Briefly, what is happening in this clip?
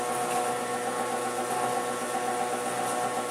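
Electric motors of a wall-painting robot running as it drives its paint roller over the wall: a steady whine made of several fixed tones.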